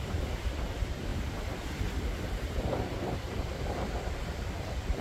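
Wind buffeting the microphone on the open deck of a moving ferry: a gusty low rumble with a rushing hiss over it.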